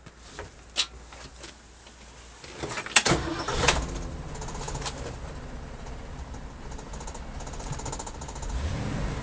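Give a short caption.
Keys clicking in the ignition.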